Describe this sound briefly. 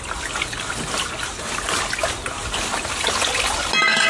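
Water splashing and trickling as small fish are washed and rubbed by hand in a plastic basin, water dripping off them as they are lifted out.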